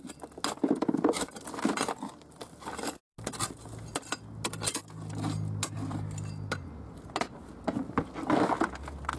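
A hand tool scraping and chipping at rocky soil, with loose earth and stones clattering into a metal bucket in many irregular knocks and clinks.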